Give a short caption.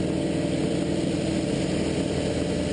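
Small aerobatic plane's engine, heard from inside the cockpit as a loud, steady drone with a constant rush of air noise over it.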